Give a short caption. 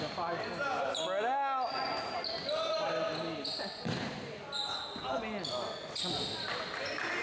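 Indoor basketball game sounds on a hardwood gym court: the ball bouncing as players dribble, sneakers squeaking in short sharp chirps, and spectators' voices throughout.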